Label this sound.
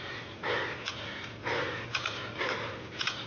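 clicking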